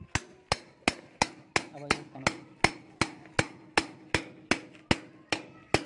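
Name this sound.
hammer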